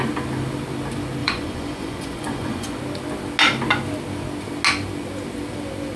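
Scattered sharp clicks of a kitchen utensil knocking against the dishes while butter and honey is spread over cooked chicken, five or so in all, the loudest a little past the middle. A faint steady hum runs underneath.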